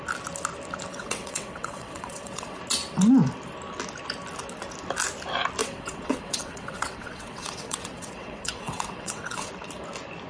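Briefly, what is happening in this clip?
Close-miked chewing of crispy pata (deep-fried pork knuckle), with irregular crisp crackles and wet mouth clicks.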